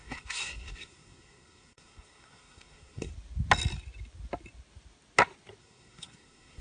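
A large broad-bladed knife slicing a tomato and knocking against a wooden cutting board, with a cluster of knocks and scrapes about halfway through and one sharp knock a little later, the loudest.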